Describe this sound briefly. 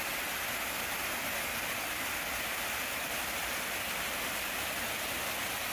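Water rushing over a low concrete weir on a shallow river: a steady, even rush of white water.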